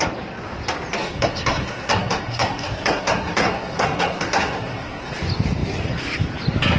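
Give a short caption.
Domestic pigeons cooing in low, repeated bursts.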